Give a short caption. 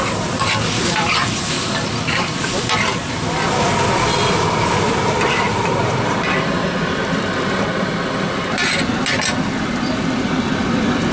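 Chopped liver frying in oil on a flat metal tawa griddle, sizzling steadily, while a metal spatula is stirred through it, scraping and clinking against the griddle.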